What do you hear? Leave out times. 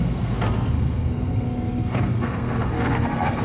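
Tata Hitachi Shinrai backhoe loader's diesel engine running steadily, with scattered knocks and scrapes as its bucket digs into and shifts broken concrete rubble.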